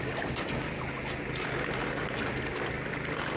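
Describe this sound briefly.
Waterside ambience.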